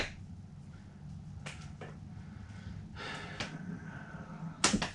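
A man breathing through his nose: a few short, sharp nasal breaths, the loudest near the end.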